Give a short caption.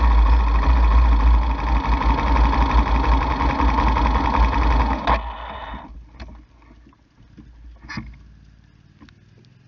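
ATV engine running steadily.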